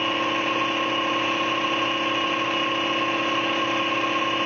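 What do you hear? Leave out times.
Campbell Hausfeld 60-gallon twin-piston air compressor with a 3.2 hp 240-volt motor running steadily, pumping its tank back up after cutting back in, on the way to its 135 psi shutoff.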